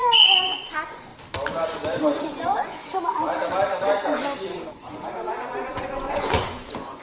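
Voices echoing in a large gym hall, with two brief high-pitched squeaks near the start and a sharp thump near the end.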